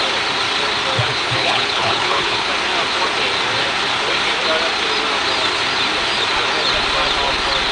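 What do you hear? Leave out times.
A steady, dense chorus of many baby chicks peeping at once.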